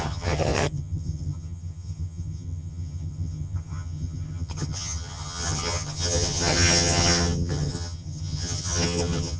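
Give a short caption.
Ice-skate blades scraping over snow-dusted natural lake ice, stroke after stroke.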